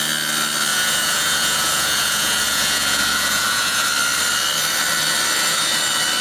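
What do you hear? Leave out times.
Handheld circular saw cutting a sink opening in a countertop.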